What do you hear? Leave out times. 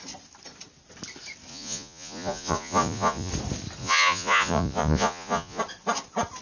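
Chickens clucking in rapid runs.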